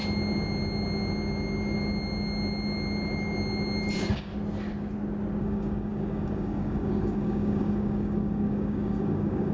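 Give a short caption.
Interior of an X10 electric commuter train.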